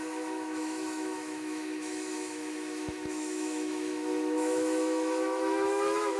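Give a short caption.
Steam whistle of Tweetsie Railroad locomotive No. 190 blowing one long held blast over a hiss of steam.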